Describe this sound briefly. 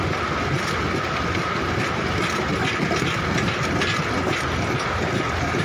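Massey tractor running with its PTO-driven post hole digger auger drilling into hard, stony soil: a steady mechanical din with a high whine over a fast rattle.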